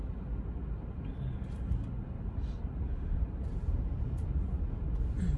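Steady low rumble of a car's engine and tyres, heard from inside the cabin as the car moves slowly through a parking lot, with a few faint ticks.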